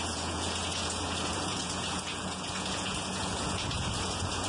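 Steady rain falling on wet concrete paving, an even hiss with scattered drops.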